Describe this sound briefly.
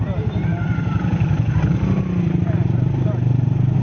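Honda motorcycle engine running as the bike rides along a street, a steady low engine note.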